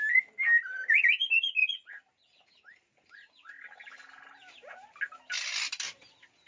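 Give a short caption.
White-rumped shama singing in short phrases of quick rising and falling whistled notes, spread throughout with brief pauses. A few short sharp noises fall between the phrases.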